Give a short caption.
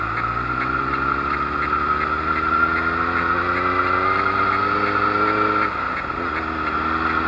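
Street motorcycle engine under way.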